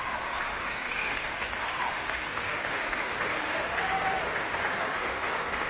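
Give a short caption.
Audience applauding, with a few shouted cheers.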